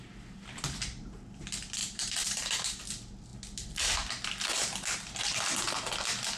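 Foil Pokémon booster pack wrapper crackling and crinkling as it is torn open by hand: a string of sharp, irregular crackles, the loudest about three and a half seconds in.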